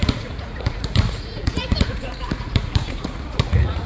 復興公園, 北投區, Taipei City - soundmap20121124-1
in the park, Play basketball, / Binaural Recordings
Taipei City, Taiwan, 24 November 2012